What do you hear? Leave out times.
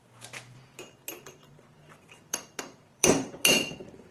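Sharp metal-on-metal knocks and clinks against a differential pinion gear as its cracked, ground-through inner pinion bearing is worked off the shaft. A string of scattered strikes.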